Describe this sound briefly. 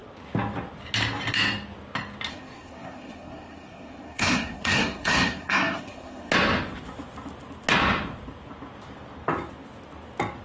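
Hammer blows driving a hand-held punch into a glowing hot steel bar laid over a swage block. The blows are sharp and come in uneven groups of two to four, with short pauses between groups.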